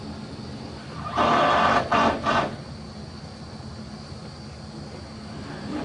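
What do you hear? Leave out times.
Sewer inspection camera's push cable being pulled back out of a cast iron drain line in four short pulls. Each pull is a quick burst of rattling clicks, heard over a steady hum with a faint high whine.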